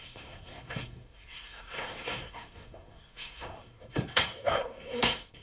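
Cardboard egg trays being torn and pushed into a wood-burning stove's firebox: irregular crunching and rustling, with a few louder knocks near the end.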